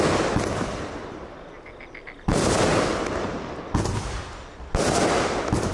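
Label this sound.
firework cake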